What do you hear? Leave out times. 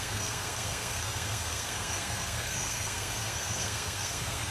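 Outdoor ambience.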